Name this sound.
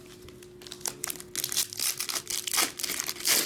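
foil wrapper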